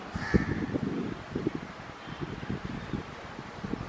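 A crow cawing once, about half a second in, over an irregular low rumble with thumps.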